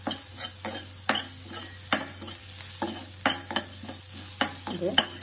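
A spatula stirring and knocking against a frying pan in irregular taps, about two a second, over a steady sizzle of oil as shallots, chilli flakes and turmeric fry.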